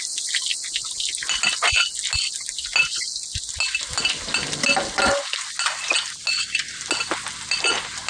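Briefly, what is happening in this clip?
Sliced onions sizzling in hot oil in a metal pot.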